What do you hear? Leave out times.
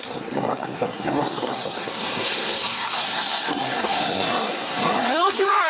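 Small youth dirt bike engines revving hard, their pitch rising and falling in quick repeated surges as the riders work the throttle around the track.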